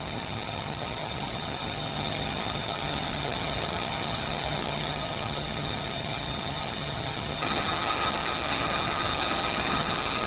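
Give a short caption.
F-35B Lightning II's single jet engine (Pratt & Whitney F135) running on the ground while the jet is refuelled.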